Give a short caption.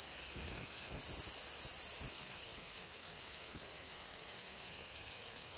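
Night insect chorus.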